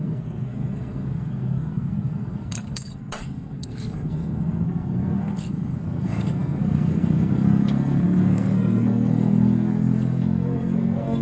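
An engine running steadily in the background, getting louder in the second half, with a few sharp clinks of small metal engine parts being handled.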